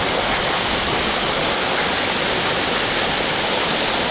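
Small stream rushing down over the rocks of a steep hillside gully: a steady, even rush of water.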